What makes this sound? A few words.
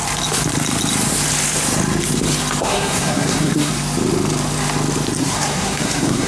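cat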